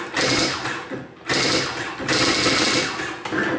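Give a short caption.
Juki 6100 daisy wheel printer printing characters as they are typed: its print hammer and wheel clatter in rapid bursts of strikes with short pauses between them.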